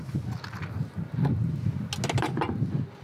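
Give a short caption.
A thin plastic food tray crinkling and clicking in quick runs as sliced green onions are shaken out of it.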